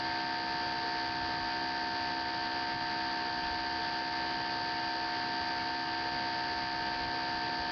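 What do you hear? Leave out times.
Steady electrical hum and hiss from a webcam's recording chain, with several fixed whining tones that never change; no other sound is heard.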